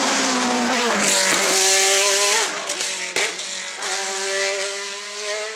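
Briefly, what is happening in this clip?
Osella FA30 sports prototype's Zytek racing engine at full throttle on a hillclimb: a high-pitched engine note that rises through the gears and drops sharply on downshifts into the bends. This comes in several passes, with short quieter gaps between them.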